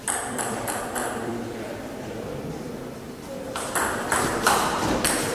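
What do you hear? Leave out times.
Table tennis ball clicking.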